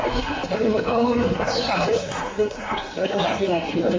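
Dogs barking and yipping in short bursts amid background chatter of people talking.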